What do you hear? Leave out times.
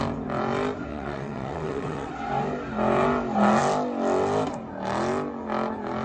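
Dodge Charger SRT spinning donuts: its rear tyres squeal continuously with a warbling, wavering pitch over the V8 engine held at high revs.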